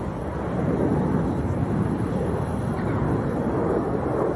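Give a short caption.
Snowbirds' CT-114 Tutor jets flying over.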